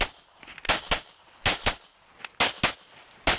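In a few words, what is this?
pistol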